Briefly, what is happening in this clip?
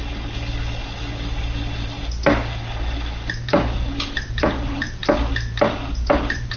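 Bead roller running a sheet-metal panel through its dies to bend the flange.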